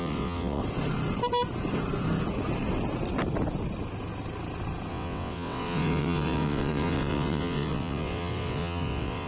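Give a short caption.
Onboard sound of a Yamaha Fazer motorcycle engine running on the move, with wind rushing over the microphone.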